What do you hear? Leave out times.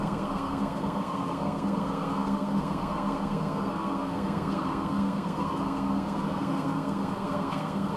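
SPS mini borer cylinder boring bar running steadily, its motor and drive giving an even mechanical hum as it bores a motorcycle cylinder.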